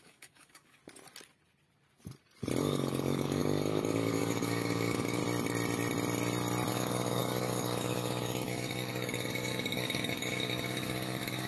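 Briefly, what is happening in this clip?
Tasco 328E backpack brush cutter's two-stroke engine being pull-started: a few short faint pulls.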